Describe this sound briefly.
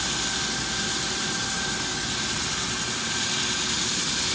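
Light turbine helicopter running at ground idle: a steady turbine whine over a constant rushing noise.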